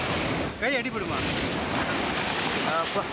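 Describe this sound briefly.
Shallow surf washing in foam over the sand at the water's edge, a steady rushing wash, with wind buffeting the microphone.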